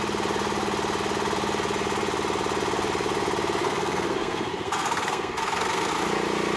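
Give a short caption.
Small engine driving a pineapple-leaf decorticator drum, running steadily just after being started, with no leaves being fed.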